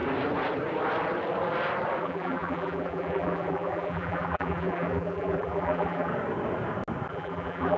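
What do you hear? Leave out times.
Jet engines of a twin-engine F/A-18 Hornet fighter flying a display overhead.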